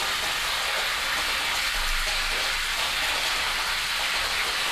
fröndenberg, niederheide, garage of family harms
set up of the installation of finnbogi petursson - filling in the water